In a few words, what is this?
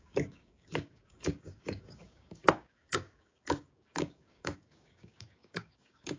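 slime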